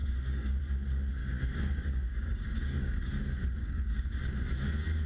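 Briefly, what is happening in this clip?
1992 Polaris Indy Lite 340 snowmobile's two-stroke engine running steadily, its pitch rising and falling a few times with the throttle.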